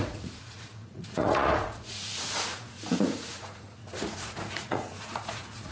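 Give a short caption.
Silicone release paper and a silk scroll being handled: paper rustling.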